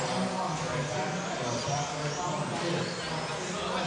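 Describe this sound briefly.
High-pitched whine of several 1/10-scale electric RC touring cars with 21.5-turn brushless motors. The whine glides up and down over and over as the cars accelerate and brake around the track. Voices run underneath.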